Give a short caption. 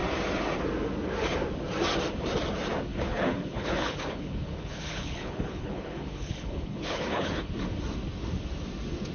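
Water from a Peco car wash tunnel's spray arches hitting the windshield and body of a car, heard from inside the cabin, over a steady low rumble of the tunnel equipment.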